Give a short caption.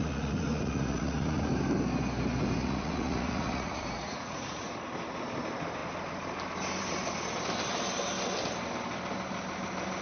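Wheel loader's diesel engine running as it carries and raises a full bucket of wood chips.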